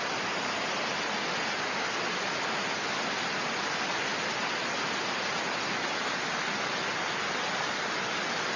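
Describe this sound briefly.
Steady rush of fast-flowing muddy floodwater, an even roar of moving water with no breaks.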